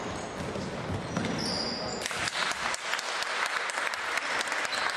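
Live women's basketball play on a hardwood sports-hall court: the ball bouncing, players' footfalls and brief high sneaker squeaks.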